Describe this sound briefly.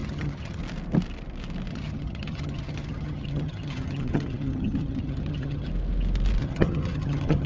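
Heavy typhoon rain and wind: a steady rush of rain with many sharp drop hits, over a constant low rumble.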